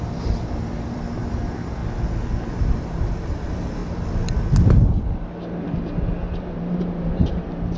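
Wind buffeting the camera microphone as a steady low rumble, with a stronger gust about four and a half seconds in. After that a steady low hum comes in.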